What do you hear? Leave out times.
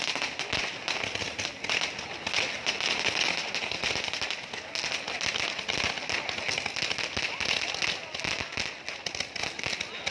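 Fireworks and firecrackers going off in dense, unbroken crackling and popping, with crowd voices underneath.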